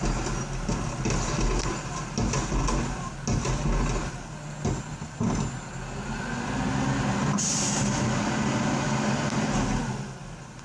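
Rear-loading recycling truck emptying a plastic recycling cart: the cart tipper lifts and shakes the cart with a run of knocks and bangs, then the engine speeds up for a few seconds with a sharp air hiss about seven and a half seconds in.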